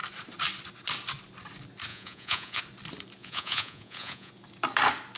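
A knife cutting through raw cauliflower stems on a cutting board, with irregular crisp snaps and crunches as the florets are cut and broken away from the head. A somewhat longer, louder crackle comes near the end.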